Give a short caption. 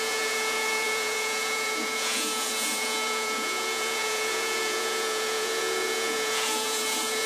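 PhlatPrinter MKII hobby CNC machine cutting foam sheet: the cutter spindle runs with a steady loud whine, while the stepper motors add shorter tones that start, stop and change pitch as the gantry moves along the cut paths.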